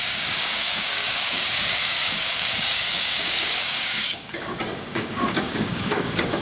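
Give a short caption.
Small saddle-tank steam locomotive starting off with a train of old goods wagons.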